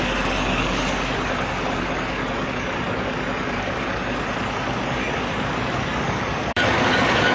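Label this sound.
vehicle engine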